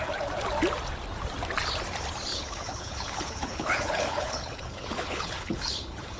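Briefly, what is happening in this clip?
Water trickling and splashing off a paddle as a small boat is paddled along, with a few short bird chirps.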